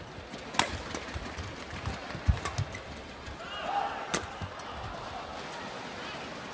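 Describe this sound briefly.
Badminton rally.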